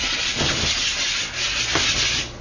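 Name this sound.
charcoal on paper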